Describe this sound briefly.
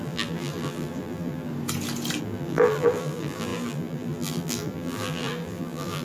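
Water poured into a steel pressure cooker over dal.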